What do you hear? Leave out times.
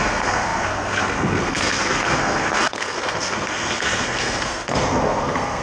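Hockey skates scraping and carving on rink ice, with several sharp cracks of hockey sticks and pucks striking.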